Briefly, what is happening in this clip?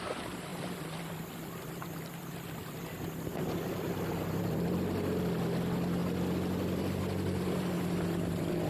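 An off-road jeep's engine running steadily as it wades through floodwater, with water sloshing and washing around.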